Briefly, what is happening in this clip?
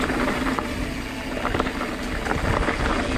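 Mountain bike ridden along a dirt singletrack: tyres rolling on dirt and the bike rattling over bumps, with a steady hum underneath.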